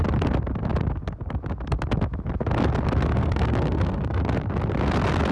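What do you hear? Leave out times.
Wind buffeting a phone's microphone from a moving car, over road noise.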